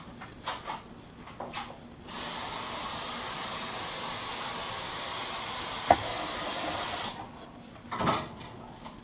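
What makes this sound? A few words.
water hose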